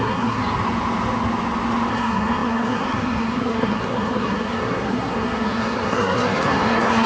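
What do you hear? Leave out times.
Buses and road traffic.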